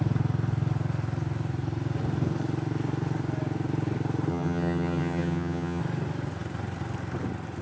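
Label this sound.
motorcycle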